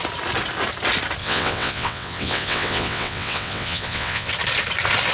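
Hot avocado oil crackling and spitting in a frying pan on a wood-burning tent stove, a steady fizz with many small ticks and pops, alongside the wood fire in the stove; a brief high ring sounds at the start.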